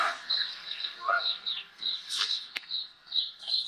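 A small bird chirping over and over: short, high, falling chirps, about three a second, with a single sharp click near the middle.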